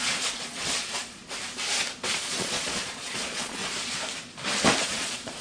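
Packing material rustling and scraping as a wrapped part is unwrapped by hand, in irregular strokes, with a sharper scrape about four and a half seconds in.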